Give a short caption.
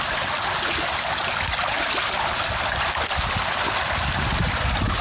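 Muddy ditch water rushing steadily through a freshly unclogged concrete culvert pipe and down the ditch.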